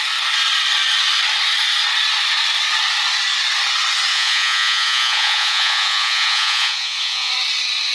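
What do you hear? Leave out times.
Toy car's small motor and plastic gears running with a steady, even mechanical whir as it drives across a tiled floor.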